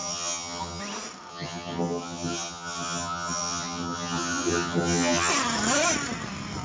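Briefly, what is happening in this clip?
Radio-controlled model cars' motors revving as they drive over snow, the pitch rising and falling again and again.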